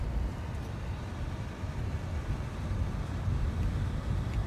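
Steady low rumble of a car driving slowly, heard from inside its cabin.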